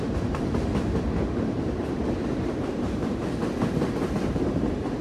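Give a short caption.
Freight train cars (boxcars, tank cars and covered hoppers) rolling past on steel rails: a continuous rumble and rattle of wheels and cars, with clickety-clack over the rail joints.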